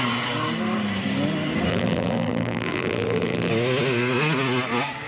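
Several small dirt-bike engines racing at once, revving up and down, their pitches rising and falling against each other as the bikes take the corner.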